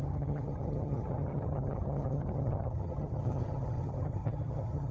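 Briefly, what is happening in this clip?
Wind rushing and buffeting over the microphone of a moving vehicle, with a steady low motor hum beneath. The wind is heaviest.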